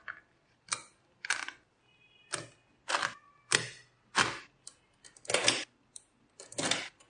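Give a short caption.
Small magnetic balls snapping and clacking together as strips of them are pressed onto a magnet-ball model: a run of sharp, irregular clicks, some in quick pairs.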